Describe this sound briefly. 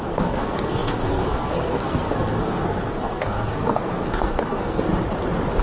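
Sea water lapping and sloshing in a steady wash, with scattered small splashes and drips.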